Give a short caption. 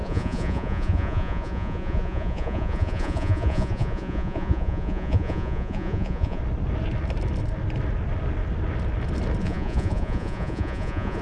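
Wind rushing over the microphone together with the running noise of an electric bicycle riding at speed, a loud, steady low rumble.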